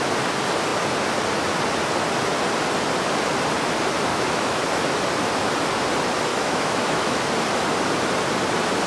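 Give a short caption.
The Breitach river rushing over boulders in white-water rapids.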